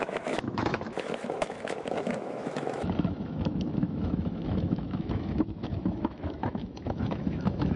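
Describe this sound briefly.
Skateboard rolling over stone plaza paving, its wheels clacking over the joints in a fast, rhythmic clatter.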